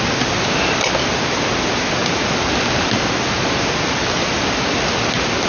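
Low steady hiss with four light, sharp clicks from hands handling craft materials while gluing a ribbon, the loudest about half a second in.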